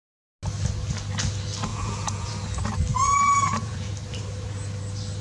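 Baby monkey calling: a short, clear, slightly arched coo about two and a half seconds in, with the tail of another call cut off right at the start. A steady low hum runs underneath.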